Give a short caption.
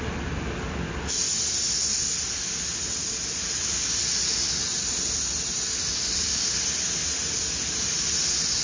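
Spray gun hissing steadily as it lays a coat of automotive clearcoat.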